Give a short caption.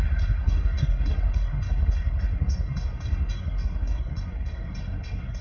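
EMD SD70MAC diesel-electric locomotive running light, its 16-cylinder two-stroke diesel giving a steady low rumble as it rolls past.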